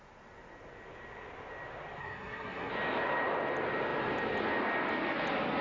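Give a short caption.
Airbus A330 jet engines at takeoff climb power, heard as the aircraft passes overhead.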